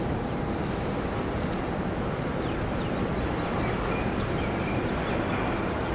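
Airbus A330-300 twin-engine jet airliner on short final, flaring just before touchdown: loud, steady jet engine noise.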